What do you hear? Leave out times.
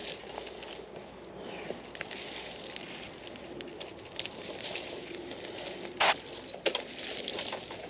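Mountain bike moving over a dirt trail strewn with dry leaves and twigs: continual crackling and snapping under the knobby tyres, with many sharp clicks and rattles from the bike.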